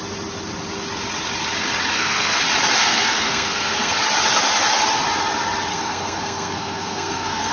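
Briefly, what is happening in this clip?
CNC wood turning and sanding lathe running: a steady machine hum while a spinning sanding wheel works a turned wooden spindle.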